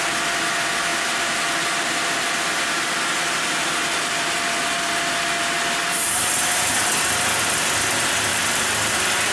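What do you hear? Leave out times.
Horizontal bandsaw running and sawing through a log.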